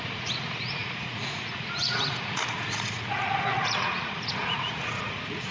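Outdoor ambience with small birds chirping now and then, and a single sharp click about two and a half seconds in.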